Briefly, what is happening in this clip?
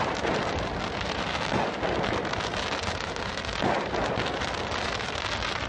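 Aerial fireworks shells bursting.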